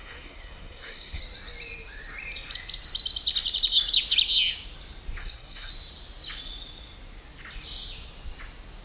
Stackpole, Pembrokeshire, UK - Listening to the birds
After a beautiful long walk with my friend Brenda, we ended up in this forest, where I stood for a while just listening to the assembled birds. It was a really sunny day. I heard wood pigeons, tits, robins and maybe also blackbirds? Recorded on EDIROL R-09 with just the onboard microphones.
9 April 2015, 15:00